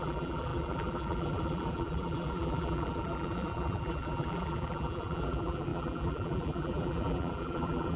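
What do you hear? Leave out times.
Aircraft engine noise heard inside the cabin: a steady drone with a few constant whining tones over a low rumble.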